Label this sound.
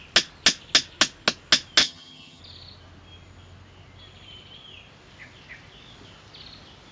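hammer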